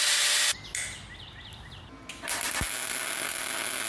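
Angle grinder's cutoff wheel whining as it cuts a slit in a metal pipe, stopping suddenly under half a second in; a sharp click follows. About two seconds in, a welding arc starts crackling steadily as the pipe is welded.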